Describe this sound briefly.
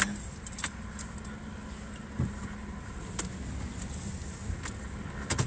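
Vehicle driving, heard from inside the cab: a steady low engine and road hum.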